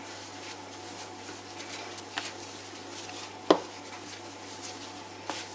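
Hands kneading soft dough on a floured wooden table: quiet pressing and rubbing, with a few soft knocks of the dough on the board, the sharpest about three seconds in.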